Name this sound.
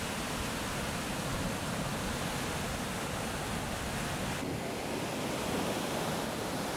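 ocean surf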